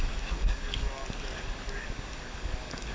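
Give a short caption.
A fly reel's click drag buzzing in several separate spurts as a hooked steelhead pulls line off, over low wind rumble on the microphone.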